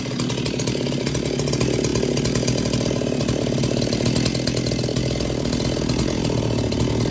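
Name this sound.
chainsaw engine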